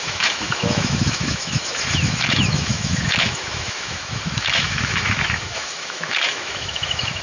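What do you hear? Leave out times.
African elephants pushing through dense bush.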